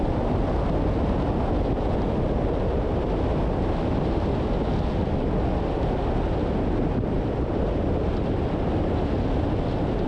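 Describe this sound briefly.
Steady road noise of a car driving: tyres on wet asphalt, engine and wind noise rolling together at an even level, with no distinct events.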